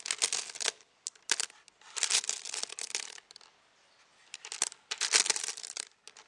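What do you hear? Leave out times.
Glass marbles clattering against each other and the sides of a plastic tub as a hand rummages through them, in several bursts of dense clicking with short pauses between.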